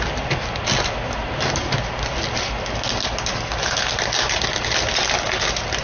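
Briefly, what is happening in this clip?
Plastic wrapping of a sealed box of football trading cards crinkling and tearing as it is opened: irregular rustles and rips.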